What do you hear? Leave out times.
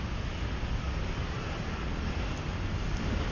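Road traffic on a busy city avenue: cars, vans and motorcycles running and passing close by, a steady engine and tyre noise.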